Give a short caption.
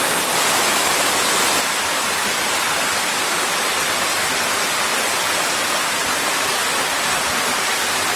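Mountain stream rushing steadily over rocks, a dense even wash of water noise.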